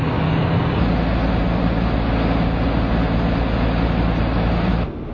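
MAN truck running on a roller dynamometer test stand, its engine and drive wheels turning the rollers at about 23 km/h in a steady drone with a hiss. About four and a half seconds in it cuts off suddenly to a quieter steady hum.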